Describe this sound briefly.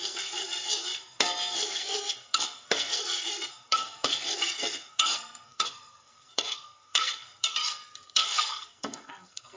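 A metal spatula scraping and clanging against a large metal wok as eggs are stir-fried and broken up in oil. The strokes come in quick, irregular strikes, many of them ringing briefly in the wok.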